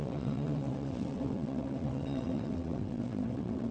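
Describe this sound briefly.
Tram running along its track, heard from inside the car: a steady rumble of wheels on rail with a low motor hum whose pitch shifts slowly, and a few faint clicks.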